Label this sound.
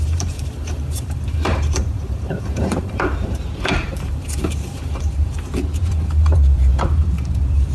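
battery terminal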